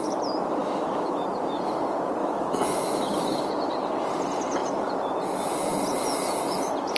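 Outdoor estuary ambience: a steady rushing background noise with many faint, short, high bird chirps and twitters scattered through it. The rushing background drops away suddenly near the end.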